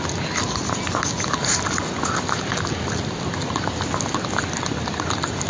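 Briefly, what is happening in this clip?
Dog gnawing at a small beef bone: faint, irregular clicks and scrapes of teeth on bone.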